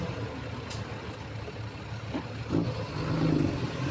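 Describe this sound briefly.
Heavy earthmoving machines' diesel engines running, rising and falling in pitch as they rev, with a few sharp clanks.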